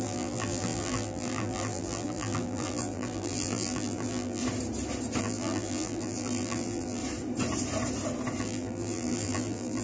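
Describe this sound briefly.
Silicone spatula stirring thin vermicelli as it toasts and browns in butter and oil in a nonstick pot: a continuous scraping, rustling sound of the strands moved against the pan, with a steady hiss underneath.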